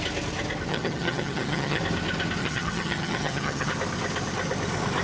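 2002 Ford F-150 SuperCrew's V8 engine idling steadily with a rapid, regular knocking, the engine knock the owner is trying to show.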